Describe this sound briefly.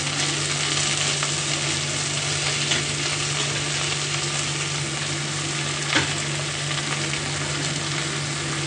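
Onions, dried red chillies and tomatoes sizzling in hot gingelly (sesame) oil in an aluminium kadai: a steady frying hiss over a low hum.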